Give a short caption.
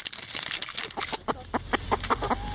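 Backyard hens clucking in a quick run of short clucks while foraging.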